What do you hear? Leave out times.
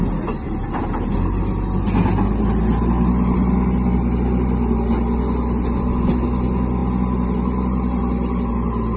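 JCB 3DX backhoe loader's diesel engine running as the machine works soil.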